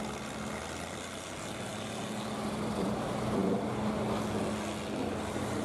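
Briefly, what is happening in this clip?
Combine harvester engines running in a steady drone, the engine note shifting several times as the machines manoeuvre.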